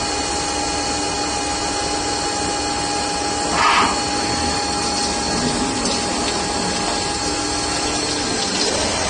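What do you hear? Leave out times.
Newker Falcon CNC lathe running a turning cycle: spindle and drives whining steadily, with coolant pouring and splashing on the work.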